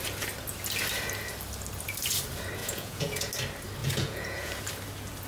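Lye salt water dripping and splashing faintly back into the pot from chunks of salted-out curd soap as they are lifted out to drain, with a few soft taps.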